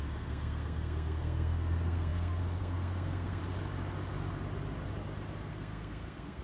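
Low, steady rumble of a motor vehicle's engine, growing louder about one and a half seconds in and slowly fading toward the end.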